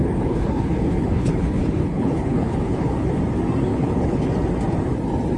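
Steady airliner cabin noise inside a Boeing 737 MAX 8-200 in flight: an even rushing hum of airflow and its CFM LEAP-1B engines, heaviest in the low range.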